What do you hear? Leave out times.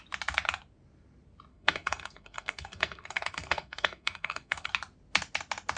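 Typing on a custom 64-key mechanical keyboard with lubed Gateron Ink Black linear switches, an aluminium plate and a foam-dampened wooden case.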